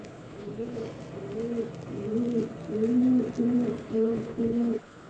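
A dove cooing: a run of soft, low coos at a nearly even pitch, about two a second, that stops about four and a half seconds in.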